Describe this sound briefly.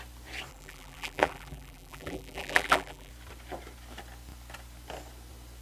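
Plastic wrapping on a large photobook rustling and crinkling as it is pulled off and the book is handled.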